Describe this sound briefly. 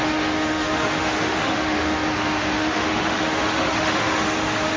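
Busy city street ambience: steady traffic noise with a continuous hum, and the voices of passers-by mixed in.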